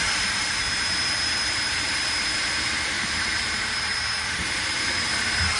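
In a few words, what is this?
power drill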